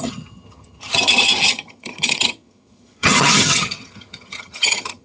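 Ice cubes dropped into cocktail glasses, clinking against the glass in four short bursts.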